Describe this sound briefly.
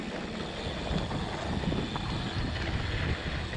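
Mountain bike rolling fast down a dry dirt singletrack: tyres crunching over dirt with chain and frame rattles and a few sharp knocks, under steady wind rumble on the microphone.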